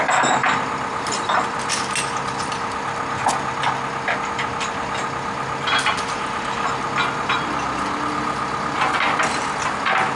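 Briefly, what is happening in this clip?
Heavy diesel engine idling steadily, broken by sharp clanks and rattles now and then.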